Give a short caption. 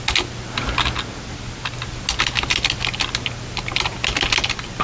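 Typing on a computer keyboard: quiet, irregular runs of key clicks, over a faint steady low hum.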